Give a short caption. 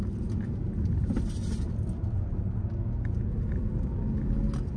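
Car engine running at speed.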